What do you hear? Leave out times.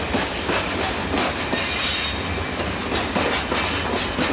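Freight train of covered hopper wagons rolling past, wheels clattering over rail joints in a steady run of clicks.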